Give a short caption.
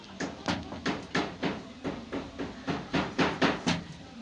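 Rapid, even knocking.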